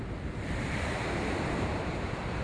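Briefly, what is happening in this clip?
Surf washing on the shore, with wind buffeting the microphone.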